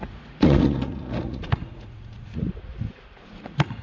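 Sneakers stepping and scuffing on asphalt as a basketball player runs in on his approach. There is a louder noisy burst just over half a second in, then a few short thuds and sharp taps.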